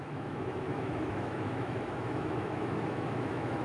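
Steady background room noise with a faint low hum, even throughout.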